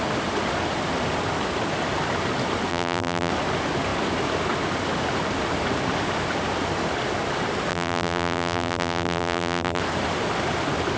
初英親水生態公園, 南華村 - Streams
Streams of sound, Hot weather
Zoom H2n MS+XY
Hualien County, Taiwan